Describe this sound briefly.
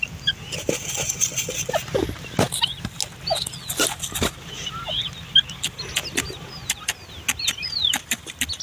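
Scattered soft clicks and taps.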